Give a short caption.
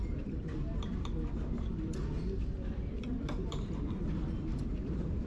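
Cutlery clinking and tapping on plates during a meal, a scatter of sharp light clicks, over the murmur of background chatter in a busy dining room.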